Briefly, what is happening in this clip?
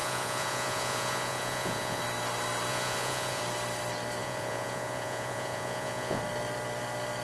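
CO2 laser cutter's fans and pumps running: a steady whirring hum with many fixed tones under a hiss.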